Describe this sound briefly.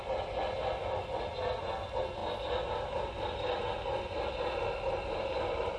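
Model train running along the track, heard from a camera riding on it.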